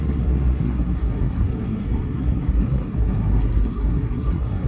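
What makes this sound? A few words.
car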